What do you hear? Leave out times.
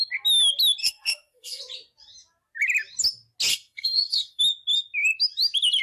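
Oriental magpie-robin (kacer) singing: loud, varied whistled phrases and trills in bursts with short pauses, and a few sharp clicks among them.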